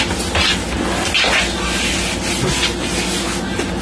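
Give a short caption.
Paper towel rubbing and wiping over the wooden inside of a kitchen cabinet, in uneven swishes, with scattered knocks and bumps against the cabinet.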